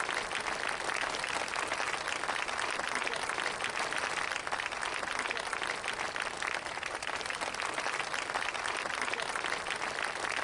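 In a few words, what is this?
applause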